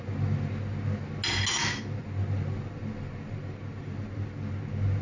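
Saucepan set down on a gas-stove grate: two quick metal clanks close together about a second in, over a low steady background hum.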